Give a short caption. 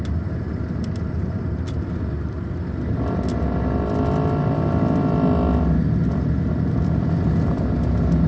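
Caterpillar C13 diesel engine of an MCI D4500CL coach bus running under load.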